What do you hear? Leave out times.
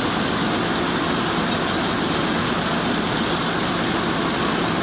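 Mayur thresher running steadily while threshing moong (mung bean) plants: a loud, continuous machine drone with the hiss of straw and grain passing through it.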